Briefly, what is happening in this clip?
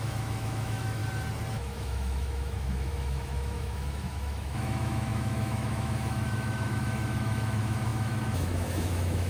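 Twin outboard motors running under way, a steady low drone with wind and water noise.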